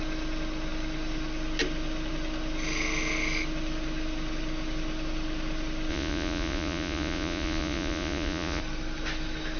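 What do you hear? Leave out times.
Wood lathe running steadily with a motor hum while a turning tool cuts beads into the outside of a spinning green casuarina bowl.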